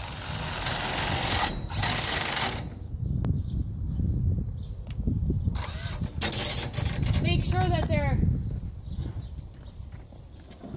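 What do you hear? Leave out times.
A drill turning the winch shaft of a barn's roll-down side curtain to lower it. It runs steadily and loudly.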